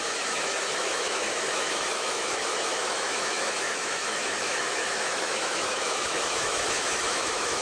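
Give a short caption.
Handheld hair dryer blowing steadily while drying hair.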